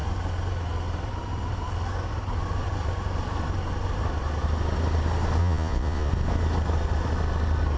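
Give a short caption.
Single-cylinder dual-sport motorcycle running steadily while being ridden along a dirt road, heard from the bike itself.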